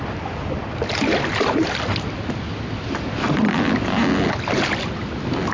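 Wind on the microphone and water moving around a bass boat, broken by a few sudden noises, the loudest about one and a half seconds in.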